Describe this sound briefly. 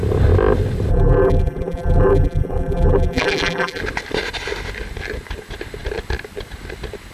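Handling noise from a camera being repositioned inside a small car.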